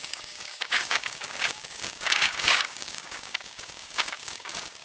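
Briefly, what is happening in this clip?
Dry postcrete mix being poured from its bag around the base blocks on gravel.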